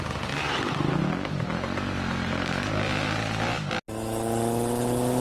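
Enduro dirt bike engines running and revving unevenly as the bikes climb a forest trail. About three and a half seconds in this cuts off abruptly and gives way to a steady, slowly rising engine-like tone.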